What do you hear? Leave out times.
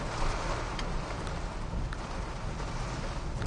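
Hurricane wind and heavy rain lashing a moving truck, heard from inside the cab over a low engine and road rumble. The rain swells in several gusts.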